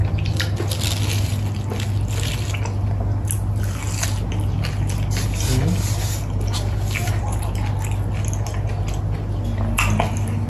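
Close-up chewing of a mouthful of raw shrimp with fresh herbs: wet, crunchy bites and mouth clicks, with a steady low hum underneath.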